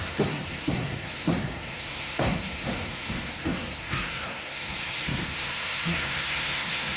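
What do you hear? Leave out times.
NSWGR C36 class 4-6-0 steam locomotive 3642 moving slowly in reverse, its steam hissing steadily.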